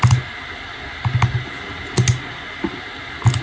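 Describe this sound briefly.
Keys of a TI-84 Plus CE graphing calculator being pressed one after another.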